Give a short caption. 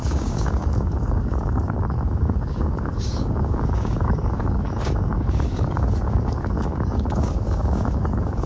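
Steady low rumble heard inside a car cabin, with faint, scattered small clicks and rustles over it.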